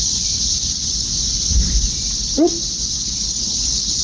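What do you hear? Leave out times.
Chorus of cicadas, a steady high-pitched drone.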